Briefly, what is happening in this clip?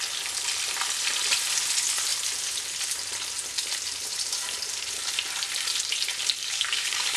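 Two marinated pomfret shallow-frying in hot oil with curry leaves, sizzling steadily, with occasional clicks of a slotted spoon against the pan as the fish are moved and turned.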